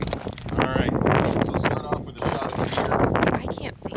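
People's voices talking, not clearly worded, over a steady low rumble of wind buffeting the microphone.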